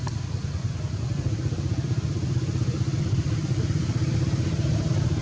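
Steady low engine rumble running throughout, with a faint steady hum joining about one and a half seconds in.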